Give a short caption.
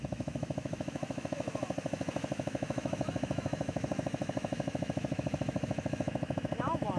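An ATV engine idling with a steady, even pulse at a constant level.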